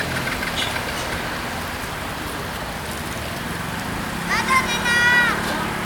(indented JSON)
{
  "title": "漁福漁港, Hsiao Liouciou Island - Small fishing port",
  "date": "2014-11-01 16:00:00",
  "description": "Small fishing port, Traffic Sound\nZoom H2n MS+XY",
  "latitude": "22.35",
  "longitude": "120.39",
  "altitude": "7",
  "timezone": "Asia/Taipei"
}